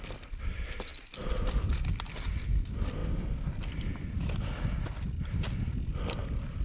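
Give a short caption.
Mountain bike rolling slowly up loose gravel and rock, the tyres crunching with many scattered clicks of stones. Wind rumbles on the microphone throughout.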